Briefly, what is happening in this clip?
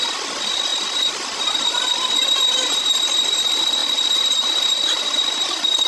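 Metal lathe turning a steel drilling-machine chain roller, the cutting tool taking a cut from the spinning steel, a steady running noise with a high whine through it.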